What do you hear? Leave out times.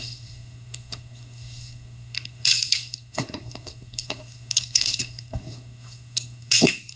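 LEGO tiles and bricks being handled and pressed onto a plate: irregular sharp plastic clicks and taps, some close together, over a faint steady low hum.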